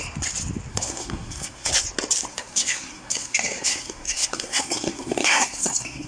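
Footsteps and light scuffs on a clay tennis court, with scattered short taps, several a second and irregular.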